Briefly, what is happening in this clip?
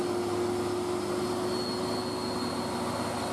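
Heavy diesel engine of a large intercity coach running steadily as the bus drives past close by.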